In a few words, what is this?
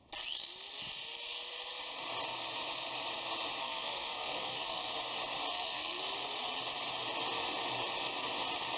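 angle grinder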